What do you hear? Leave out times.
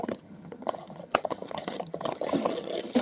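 Small cardboard box being handled and opened by hand: irregular rustling and scraping of cardboard.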